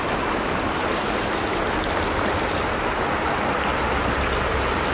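Shallow river running over a stony gravel bed, a steady rushing of water.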